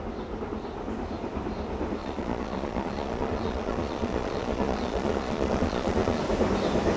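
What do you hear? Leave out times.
BR Standard Class 4MT 2-6-4 tank locomotive No. 80078 and its coaches crossing a girder bridge, the wheels clattering rhythmically over the rail joints.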